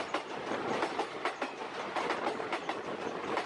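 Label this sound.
train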